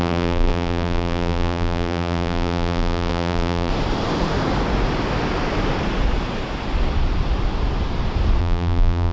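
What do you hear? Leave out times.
Surf washing on the beach, with wind buffeting the microphone as a low rumble.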